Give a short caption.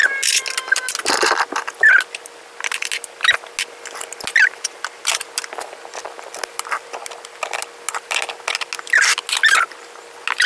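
Grown Orbeez water beads being scooped with a small spoon and dropped into clear plastic dispenser tubes: an irregular run of soft clicks and taps, with a few short squeaks.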